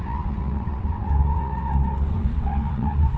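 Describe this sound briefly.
Jaguar XF drifting, heard from inside the cabin: a long tyre squeal that wavers in pitch over the engine revving up and down.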